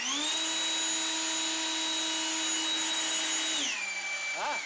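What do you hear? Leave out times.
Einhell GP-LB 18/200 Li E cordless 18 V brushless leaf blower starting up and running with a loud steady whine.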